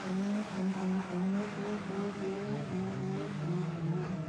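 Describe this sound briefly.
Competition car engine at full throttle.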